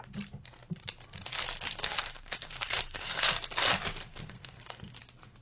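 The foil wrapper of a Panini Prizm hobby trading-card pack being torn open and crinkled by hand, in bursts of rustling loudest about one and a half and three and a half seconds in.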